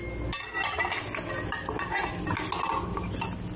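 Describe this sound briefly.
Kitchenware clinking and scraping against a glass baking dish.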